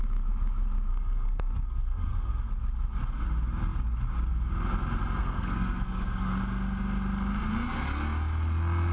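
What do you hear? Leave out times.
Two cars drag racing from a standing start, heard from a camera mounted low on one of them. The engines rumble steadily.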